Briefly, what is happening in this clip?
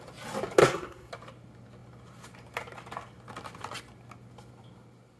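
Carded die-cast toy cars in plastic blister packs being handled and shuffled: scattered clicks and rustles of plastic and cardboard.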